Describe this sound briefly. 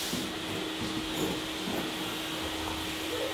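Wet vacuum sucking up flood water: a steady motor hum under a rushing suction hiss that swells and drops several times, with a few knocks.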